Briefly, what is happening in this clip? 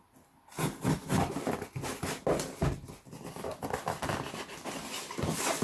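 Cardboard box being opened by hand: a kitchen knife scraping and slicing along the packing tape, cardboard flaps knocking and rubbing, and paper packing rustling, in an irregular run of scrapes and short knocks.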